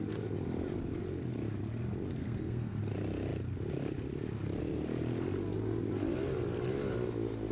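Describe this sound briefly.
Onboard sound of a 110 pit bike's small single-cylinder four-stroke engine being ridden hard on a trail, its pitch rising and falling continually as the throttle is worked through the turns.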